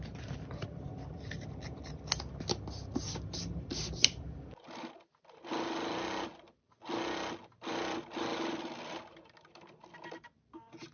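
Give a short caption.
Scissors cutting through layered quilted cotton fabric, with sharp clicks of the blades at irregular intervals and rustling of the fabric as it is handled.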